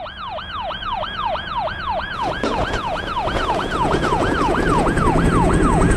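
Police siren on a rapid yelp, about three rise-and-fall wails a second, growing steadily louder. A single sharp click about two and a half seconds in.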